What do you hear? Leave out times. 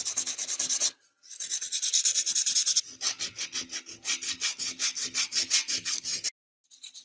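Abrasive rubbing quickly back and forth over the bare metal body of a die-cast toy car, with two brief pauses.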